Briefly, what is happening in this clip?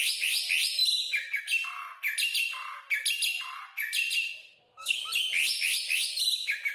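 Asian pied starling singing vigorously.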